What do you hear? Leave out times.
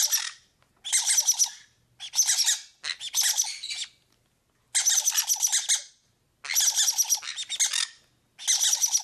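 Green-cheeked conure chicks begging to be fed.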